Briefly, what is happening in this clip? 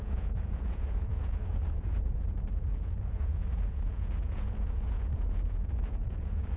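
Wind rushing over the microphone of a camera mounted on the roof of a moving car at road speed: a loud, steady low rumble and buffeting, with a faint steady hum underneath.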